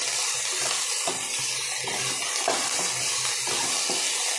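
Chopped onions, green chillies and curry leaves frying in hot oil in a kadai with a steady sizzle, stirred with a spatula that scrapes against the pan now and then.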